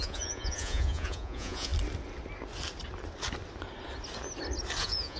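Small birds chirping faintly outdoors, many short high chirps scattered throughout, over a low rumble with a few light clicks.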